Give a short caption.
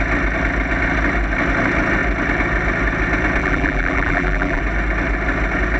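Junior dragster's single-cylinder engine idling steadily, heard close up from the car.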